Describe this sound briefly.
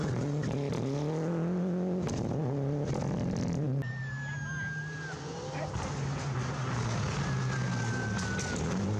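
Rally car engines revving high and dropping back again and again as the cars brake and accelerate through a gravel corner, one car after another.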